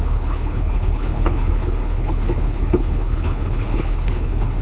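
A river tour boat's engine running steadily, a low even drone.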